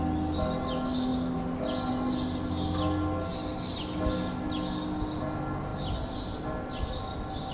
Nova Gorica, Slovenija, Ledinski Park - Krščanska Budnica